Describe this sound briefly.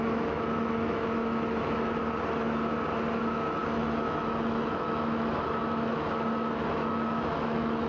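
Engine of a self-propelled sour cherry harvester running steadily at constant speed, heard from the driver's seat, with an even, unchanging hum.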